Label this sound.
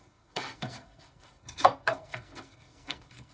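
handling noise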